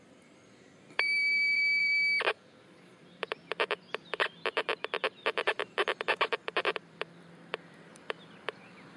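Terminator Pulse Hunter pulse-induction metal detector's audio beeping from the control box: one steady high-pitched tone of about a second and a half, then a fast irregular run of short beeps that thins out to a few separate ticks, while the sensitivity is turned down to about half.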